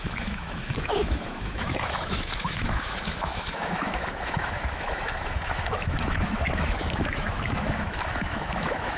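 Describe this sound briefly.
Water splashing and churning from swimmers' front-crawl strokes, a dense crackle of small splashes, with wind rumbling on the microphone.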